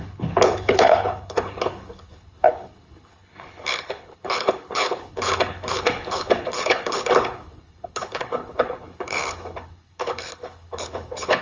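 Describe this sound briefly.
Hand tools working on small-engine parts during teardown. Irregular clicks and knocks come first.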